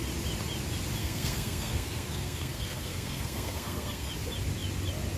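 Wind rumbling on the microphone, with a bird's short high chirps repeated rapidly, about five a second, in two runs.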